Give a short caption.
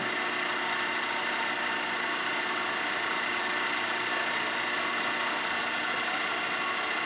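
Ikeda RM-1175 heavy-duty radial arm drill press running with its spindle on power feed: a steady gear whine and hum from the spindle drive and feed gearbox.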